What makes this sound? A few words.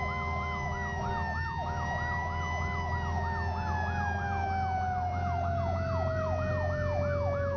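siren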